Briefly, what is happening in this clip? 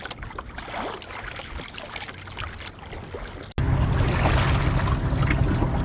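Water trickling and lapping along the hull of a small sailing dinghy moving under sail in light wind.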